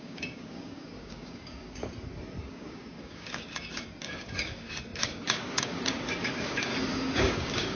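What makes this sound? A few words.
stud welder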